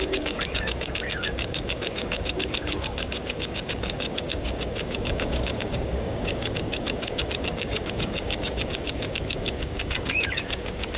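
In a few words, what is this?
insect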